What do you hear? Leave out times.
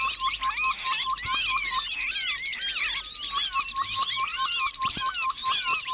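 Grey-headed babbler lure recording: a loud, busy chorus of quick rising-and-falling chirps and chatter. Beneath it runs a train of rapid whistled notes at one pitch, which breaks off and starts again several times.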